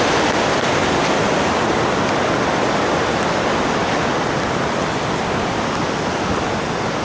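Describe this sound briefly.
Pacific Ocean surf breaking and churning against rocks at the foot of a cliff.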